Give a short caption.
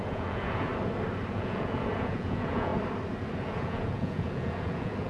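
Twin jet engines of an Azul Embraer E-Jet airliner running at low power as it taxis, a steady engine drone with a hum underneath.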